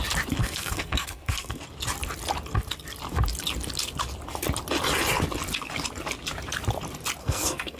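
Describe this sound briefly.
Close-miked eating sounds: fingers squishing and mixing rice and curry gravy on plates, with chewing and lip-smacking, a dense run of irregular clicks and smacks.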